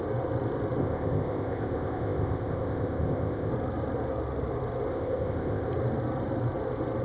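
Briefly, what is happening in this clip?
Lock pick working the pin tumblers of a brass Cocraft 400 padlock: just a few faint small clicks over a steady low hiss and hum.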